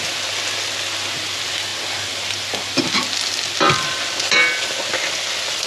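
Fat sizzling steadily in a frying pan, with a few clinks of tableware about three to four and a half seconds in.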